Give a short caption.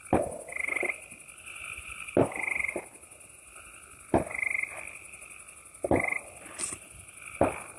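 A chorus of frogs calling at night, with repeated short trilled calls overlapping one another.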